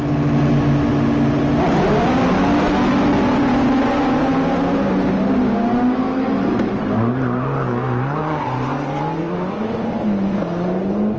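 Several rallycross cars' engines held at high revs on the start line. About a second in they launch and accelerate away together, the engine notes rising and falling again and again through the gear changes.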